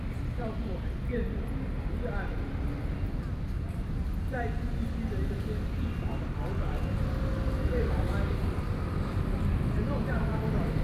Zhongshan S. Rd., Zhongzheng Dist., Taipei City - Protest
Civic groups are speeches, Traffic Noise, Sony PCM D50 + Soundman OKM II
中正區 (Zhongzheng), 台北市 (Taipei City), 中華民國, 18 August 2013